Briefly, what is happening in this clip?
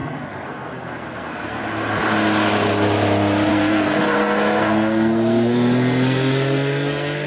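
2020 Porsche 911 Carrera 4S's twin-turbocharged flat-six accelerating, its pitch climbing with quick upshifts of the dual-clutch gearbox.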